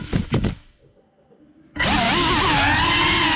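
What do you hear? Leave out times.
Brushless motors and propellers of a Cinelog 35 FPV cinewhoop drone whining, the pitch wavering as the throttle changes.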